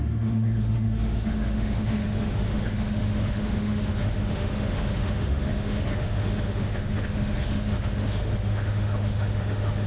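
Steady low hum under a dense, scratchy hiss, with faint scattered crackles and ticks through it.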